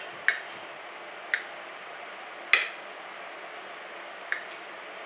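Kitchen knife clicking against a ceramic plate four times, unevenly spaced, as its blade cuts down through soft steamed dal dhokla.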